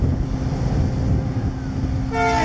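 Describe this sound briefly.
Running noise of a moving passenger train heard from a coach, a dense rattle with wheel clatter.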